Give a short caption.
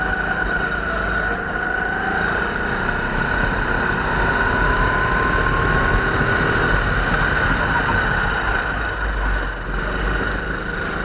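Go-kart engine running under the driver's throttle, its pitch rising and falling again and again through the corners, heard from an onboard camera on the kart.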